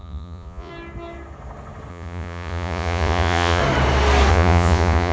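A train gives a short horn blast about a second in, then passes along the line, its rumble and rush building to a peak a little after halfway and easing off near the end.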